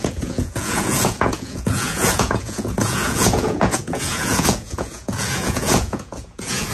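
Olight Oknife Beagle folding knife slicing through single-layer corrugated cardboard: a run of rasping cuts, with sharp ticks every second or so.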